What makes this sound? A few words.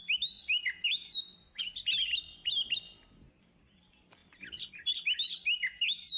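bulbul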